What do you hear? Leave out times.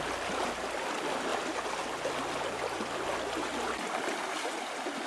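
Shallow rocky stream rushing steadily over stones, with a few faint brief clicks.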